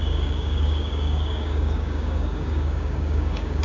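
Diesel passenger train standing at the platform with its engine running: a steady low rumble with an even pulse. A thin high squeal fades away over the first two seconds, and two sharp clicks come near the end.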